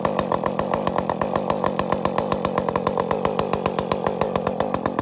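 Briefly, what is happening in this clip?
Husqvarna 562 two-stroke chainsaw running at full throttle, cutting down through a large log.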